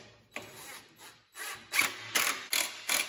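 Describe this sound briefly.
DeWalt 20V cordless drill with a socket extension driving thread-locked bolts into a go-kart engine mount.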